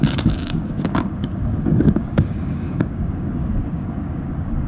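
Small metal oil pump parts (gear, drive pin and rotor) handled and fitted together by hand, giving a scatter of light clicks and taps in the first three seconds, over a steady low hum.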